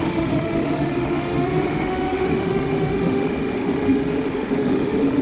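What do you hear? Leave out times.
Rusich 81-740/741 articulated metro train pulling out and accelerating: the traction motors give a whine of several pitches rising steadily, over a growing rumble of wheels on rail, getting louder throughout.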